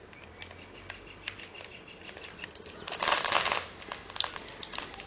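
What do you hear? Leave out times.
Mustard seeds popping and crackling in hot oil in a clay pot.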